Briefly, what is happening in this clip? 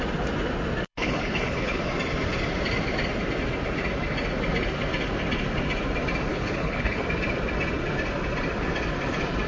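Steady engine sound of a sound-fitted model diesel locomotive over the continuous background noise of an exhibition hall.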